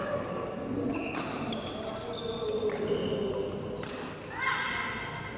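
Badminton rally in a large hall: sharp knocks of rackets striking the shuttlecock and short high-pitched squeaks of shoes on the court, with voices in the background.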